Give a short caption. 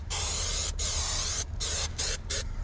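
Aerosol can of 3M General Trim Adhesive spraying in hissing bursts onto a lifted section of carpet-style headliner to re-glue it.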